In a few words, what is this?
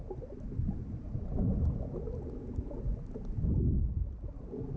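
underwater water noise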